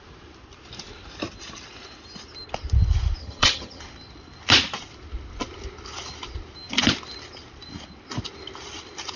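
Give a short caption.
Dry dead branches and twigs snapping, about seven sharp cracks at uneven intervals, over the rustle of footsteps and handling in dry leaf litter.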